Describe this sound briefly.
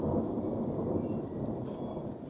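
Thunder rumbling.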